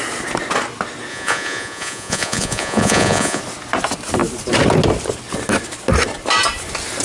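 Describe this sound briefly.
Irregular clatter of knocks, clinks and scratchy scraping from hand work on a car bumper being trimmed to fit around a front-mount intercooler.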